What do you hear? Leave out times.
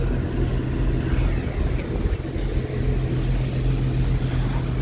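Steady low hum with wind rumbling on the microphone.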